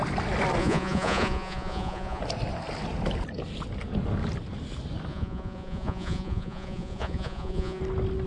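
Wind buffeting the microphone and choppy water against a kayak, with the rubbing and clicking of a crab pot rope being hauled in hand over hand, loudest about half a second in. A short steady hum sounds near the end.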